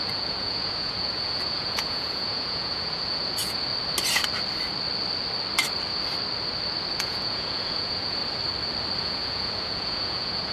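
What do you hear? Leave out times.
Crickets chirring in a steady, unbroken high drone on an autumn night.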